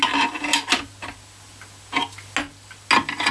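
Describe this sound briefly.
Scattered metallic clicks, clinks and short clatters as hold-down clamps, bolts and the wooden workpiece are handled and repositioned on a stopped drill press table, over a faint steady low hum.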